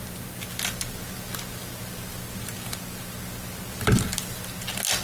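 Plastic 8x8 puzzle cube being turned by hand: scattered faint clicks of its layers, then a louder knock about four seconds in and a sharp clack about a second later, over a steady low hum.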